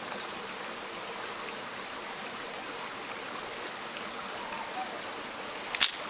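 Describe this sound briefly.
Dry wooden sticks knocking and cracking against each other and the stones as firewood is handled and laid.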